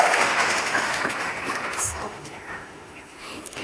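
Audience applause in a large hall, light and scattered, fading out about two and a half seconds in.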